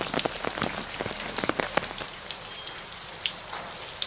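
Wet snow and meltwater drops pattering on surfaces: a quick run of light ticks that thins out after about two seconds.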